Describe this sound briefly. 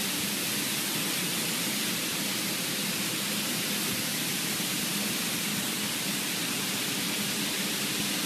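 Automatic spray painting line running: a loud, steady hiss of compressed-air spray guns atomizing paint onto parts on the line, with a faint low machine hum underneath.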